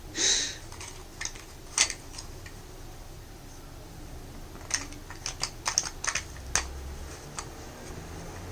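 A plastic puzzle feeder clicking and tapping as a pet noses at its sliding covers and compartments. The light clicks come scattered, with a quick run of them past the middle.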